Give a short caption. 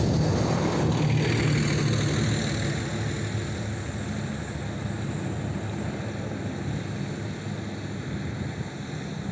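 Jet airliner engines.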